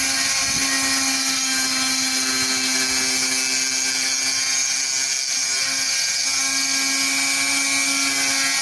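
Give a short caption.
Handheld rotary tool running at high speed, a steady high whine, its small bit boring a hole into the centre of a figurine's sculpted flower.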